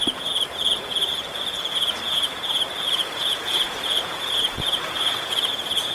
西貢廈門灣 - 灣畔蟲鳴
初秋，晴天。
熱鬧泳灘背後，一片臨海草地傳來蟋蟀鳴響。